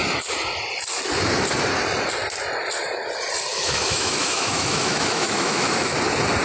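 Surf breaking and washing up the beach, a steady rushing noise with wind buffeting the microphone. A few faint sharp clicks are heard scattered through it.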